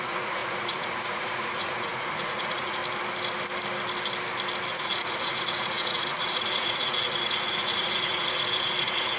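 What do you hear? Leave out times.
Sodium hydroxide solution running in a thin stream from an open burette into an Erlenmeyer flask of vinegar: a faint, steady trickle of titrant run in quickly to bring the titration near its endpoint. Under it is a steady room hum with a few faint ticks.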